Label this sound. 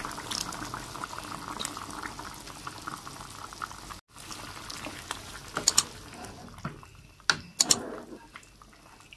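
simmering curry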